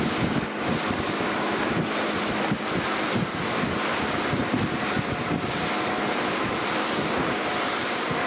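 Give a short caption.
Wind buffeting the microphone and sea water rushing past a motorboat under way, with a faint steady hum running underneath.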